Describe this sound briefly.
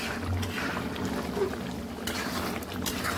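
Chicken curry gravy stirred with a ladle in a pan while it simmers: thin gravy sloshing and running back off the ladle into the pan. There are several short scrapes and knocks of the ladle against the pan.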